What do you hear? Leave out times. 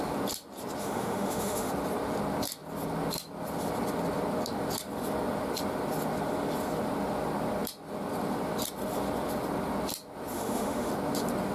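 SteelClaw Aspid folding knife being opened and closed by hand: about ten sharp metallic clicks of the blade and lock, spaced irregularly, as the freshly reassembled knife's action is worked.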